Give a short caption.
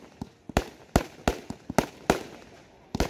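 Da Wei Detonator 196-shot compound firework box firing a continuous volley.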